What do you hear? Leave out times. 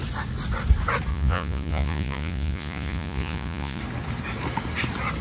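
Pit bulls playing rough over a tug toy: dog sounds and short scattered noises.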